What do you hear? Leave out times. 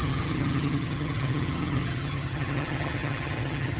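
Honda CBR300R's single-cylinder engine running under way, with rushing wind and road noise.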